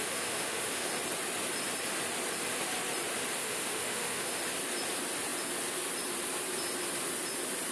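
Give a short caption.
Seed processing plant machinery running steadily: belt-driven seed cleaning machines with seed grain pouring through them, a loud, even mechanical noise with a strong hiss.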